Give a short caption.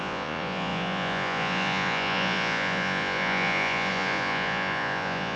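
Twin turbofan engines of a business jet running at taxi power, a steady jet whine and rush.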